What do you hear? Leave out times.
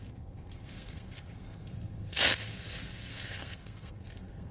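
Food and packaging handled with clear plastic gloves: scattered rustles, crackles and clicks of the gloves and a plastic takeaway container, over a steady low hum of the car cabin.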